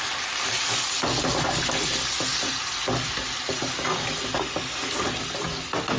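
Potato chunks and tomato slices sizzling in oil in a pot while a wooden spatula stirs and scrapes them. Near the end comes a quick run of about ten knocks, the spatula against the pot.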